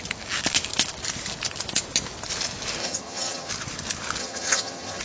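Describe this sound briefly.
Spruce wood fire crackling.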